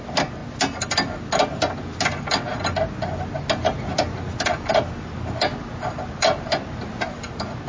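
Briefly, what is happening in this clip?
Hand ratchet clicking in quick, uneven runs as a nut on the front suspension behind the brake caliper is turned.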